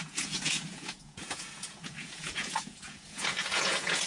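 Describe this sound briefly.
A freshly landed whitefish being handled.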